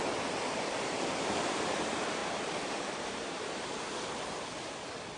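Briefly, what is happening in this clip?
Ocean surf washing up a sandy beach among rocks.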